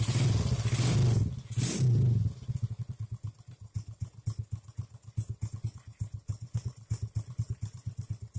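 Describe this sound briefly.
Honda C70 Cub's 122cc single-cylinder four-stroke engine.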